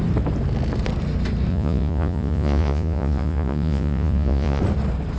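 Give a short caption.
Off-road vehicle's engine running steadily as it drives slowly over a rough dirt trail, with scattered knocks and rattles from the bumps and wind buffeting the microphone.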